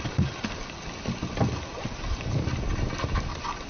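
Spinning reel being wound in on a lure retrieve, with a sharp knock about half a second in, over a low rumble and scattered small clicks.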